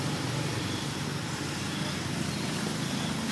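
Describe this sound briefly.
Steady low outdoor rumble.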